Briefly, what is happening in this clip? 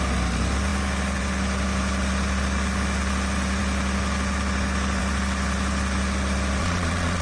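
Tractor diesel engine running at a steady speed.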